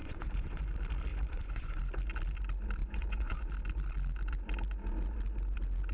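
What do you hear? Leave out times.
Steady wind rumble over an action camera's microphone during a mountain bike ride on a dirt trail, with constant small rattles and knocks from the bike and camera jolting over the rough ground.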